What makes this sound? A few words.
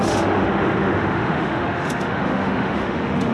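vehicle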